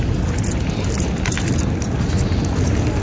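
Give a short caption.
A bunch of keys jingling lightly in a hand with each walking step, in short scattered clinks, over a steady low rumble of street traffic.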